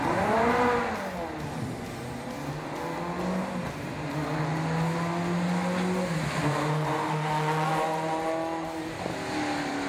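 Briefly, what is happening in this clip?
Ferrari 360 Modena race car's V8 engine at full throttle on a hill climb.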